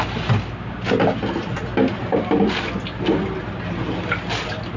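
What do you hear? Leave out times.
Muddy water being scooped up with a clear plastic container and poured, splashing and sloshing in irregular bursts.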